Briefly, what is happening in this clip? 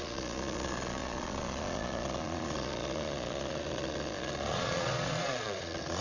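Two-stroke chainsaw cutting up the branches of a felled tree: it runs at a steady note.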